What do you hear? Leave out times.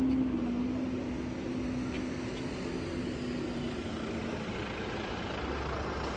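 City buses running close by at a stop, a deep diesel rumble under street traffic.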